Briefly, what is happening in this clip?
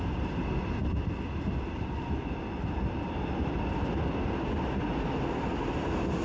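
Seoul Line 8 subway train running at speed through a tunnel, heard from inside the car: a steady rumble of wheels on rail with a thin, steady whine above it.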